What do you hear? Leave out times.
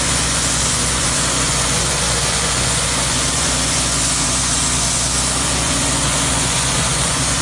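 Pressure washer running steadily while its wand blasts water against a sailboat's hull, washing off the bottom growth after haul-out.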